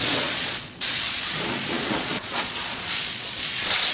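Compressed-air blow gun hissing as it blows sawdust off a table saw's cast iron top. A short blast is followed, after a brief pause about a second in, by a longer uneven blast.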